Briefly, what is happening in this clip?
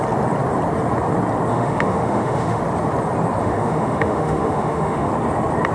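Steady outdoor background rumble of distant road traffic.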